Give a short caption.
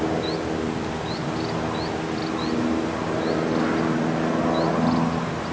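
Outdoor ambience.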